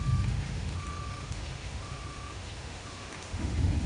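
Heavy rain pouring steadily. A low rumble swells near the end, and a faint beep repeats about once a second.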